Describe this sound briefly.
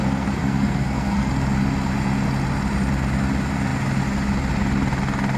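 Helicopter running on the ground with its rotor turning: a loud, steady low throbbing beat that does not change.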